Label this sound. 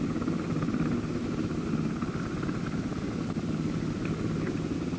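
fuel truck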